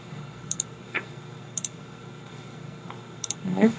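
A few faint computer mouse clicks in near silence.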